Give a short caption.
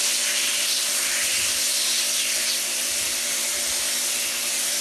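Kärcher 395 pressure washer running steadily: the motor and pump hum under the hiss of the high-pressure water jet spraying onto stone patio slabs.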